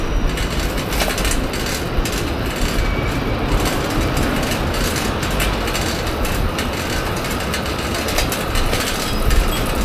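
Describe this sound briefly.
A city bicycle with a front wire basket being ridden over asphalt: the basket and frame rattle and click steadily, under a low rumble of wind on the microphone.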